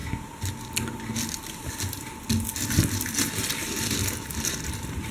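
Faceted acrylic beads strung on nylon thread clicking and rustling against one another and the table as the beadwork is handled, a run of small irregular clicks and scrapes.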